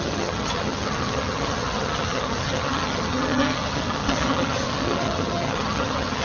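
Honey bees flying in and out of a hive entrance: a faint, steady buzz of many wings, with single bees' tones wavering as they pass close. A light tick about two and a half seconds in.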